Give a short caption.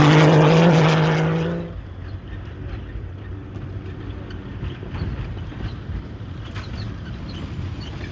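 Two rally-raid competition vehicles passing at speed with engines working hard.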